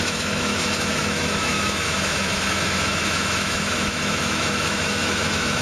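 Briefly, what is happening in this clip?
Self-propelled grape harvester's diesel engine and picking machinery running steadily as it works along a vine row.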